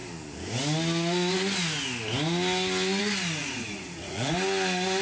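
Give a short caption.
Two-stroke chainsaw engine running, revving up and falling back over and over, with a few steadier stretches in between.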